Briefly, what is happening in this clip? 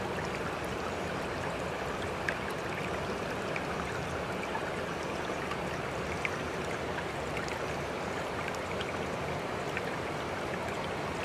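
Steady running water, like a babbling stream, at an even level with a few faint ticks: the water track that covers a subliminal recording.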